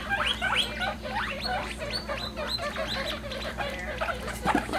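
Guinea pigs squeaking: a run of short, rising squeaks, several a second, with a brief knock near the end.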